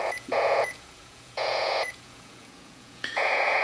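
Radio scanner's speaker playing short bursts of trunked-system control-channel data noise as it scans and stops on one channel after another. There are four bursts of uneven length: the first breaks off just after the start, two more follow within about two seconds, and the last starts near the end.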